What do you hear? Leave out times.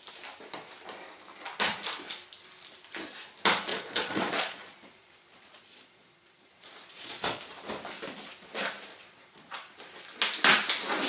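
A cardboard parcel being opened by hand: a knife slitting the packing tape, tape tearing and cardboard flaps scraping and knocking in irregular bursts.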